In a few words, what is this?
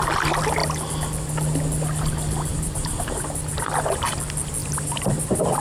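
kayak paddle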